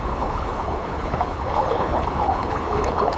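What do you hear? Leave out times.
Steady rush of a small flowing river, broken by scattered splashes and water sloshes as a hooked chub is played and drawn in to hand.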